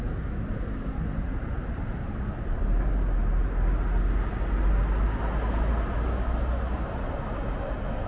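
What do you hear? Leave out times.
City road traffic with heavy vehicles such as buses.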